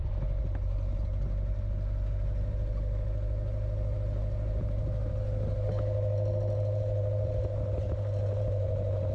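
A 4x4's engine and drivetrain running at low speed on a rutted dirt track, heard from inside the cab: a steady drone with a steady whining tone above it, and short knocks and rattles from the body over the bumps.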